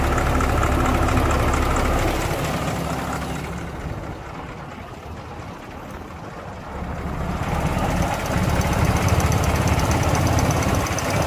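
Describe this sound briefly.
Caterpillar diesel engine in a 1987 Ford 8000 truck idling with a steady diesel clatter.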